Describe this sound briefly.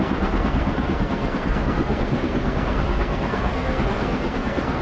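Helicopter flying low and hovering, its rotor blades beating in a fast, steady chop.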